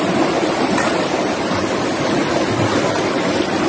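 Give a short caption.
Muddy floodwater rushing in a fast torrent down a paved street, a steady rushing noise of churning water.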